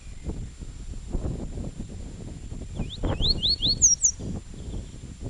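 Yellow-bellied seedeater (papa-capim) singing one short phrase a little past the middle: a quick run of about four rising notes, then two higher ones. Uneven low rumbling noise and a faint steady high whine run underneath.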